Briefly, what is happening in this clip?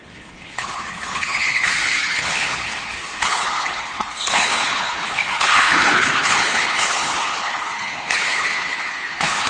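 Badminton doubles rally.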